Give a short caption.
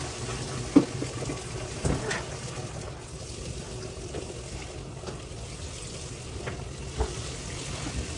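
Top-loading washing machine filling with water, a steady rush of water into the tub.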